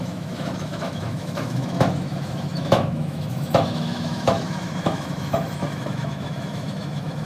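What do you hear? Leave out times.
Heavy diesel engines of a bulldozer and dump trucks running, the engine note shifting up and down.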